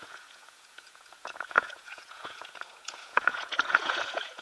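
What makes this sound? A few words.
fish splashing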